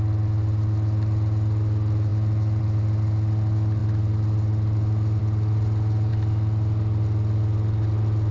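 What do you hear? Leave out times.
Magni M24 gyroplane's engine and pusher propeller running steadily in flight, a loud even drone heard from inside the enclosed cockpit.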